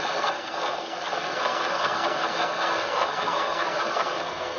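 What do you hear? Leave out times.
Milling machine running in back gear at about 250 RPM as a coarse roughing end mill cuts a deep pocket in a metal plate: a steady mechanical running noise of the spindle and gearing mixed with the rattle of the cut.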